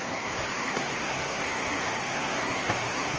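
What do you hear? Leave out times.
Steady rush of fast-flowing water.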